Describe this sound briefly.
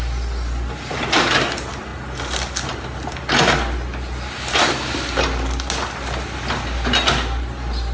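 Kobelco crawler excavator working through bamboo and brush.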